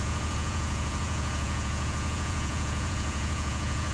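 Truck engine idling steadily, a low even hum that holds without change, under a steady rush of noise.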